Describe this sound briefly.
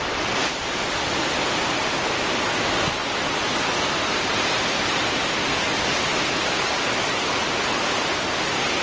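Wind-driven lake surf breaking on the shore in a windstorm: a dense, steady rush of crashing water, with strong gusts buffeting the microphone.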